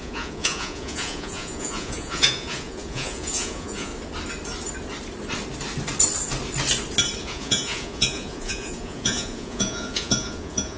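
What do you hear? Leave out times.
Close-up eating sounds of a breakfast of eggs and bacon: chewing and mouth smacks, with forks clicking and scraping on plates in short sharp taps, over a steady low hum.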